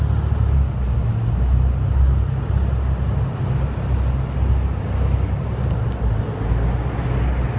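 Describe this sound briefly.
Steady low outdoor rumble of city traffic and passing river-boat engines.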